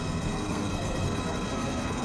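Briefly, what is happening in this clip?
Ultrasonic tank in a plastic water container running.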